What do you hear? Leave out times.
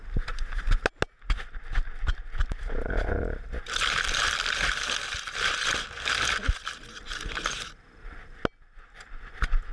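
Handling noise from a GoPro worn on a dog's collar: irregular sharp clicks and knocks as the housing jostles.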